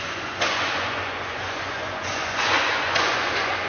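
Ice hockey play on a rink: sudden hissing scrapes of skate blades cutting into the ice, with sharp stick-and-puck knocks. There is one scrape about half a second in and a quick run of three more in the second half.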